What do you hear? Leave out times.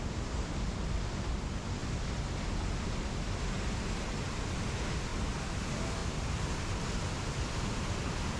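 Whitewater of Tokumm Creek rushing through a narrow limestone canyon.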